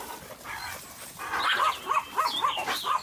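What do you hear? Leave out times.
Small dogs barking in short, sharp yaps: scattered single barks.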